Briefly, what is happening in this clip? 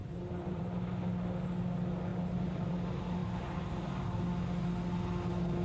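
Steady aircraft-like engine drone with a rush of air.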